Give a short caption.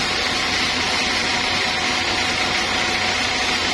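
Band sawmill running steadily as a large log is carried through the blade, a constant machine drone with a steady high whine.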